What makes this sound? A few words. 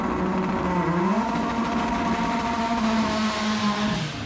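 car engine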